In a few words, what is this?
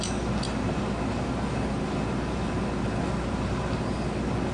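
tubing bender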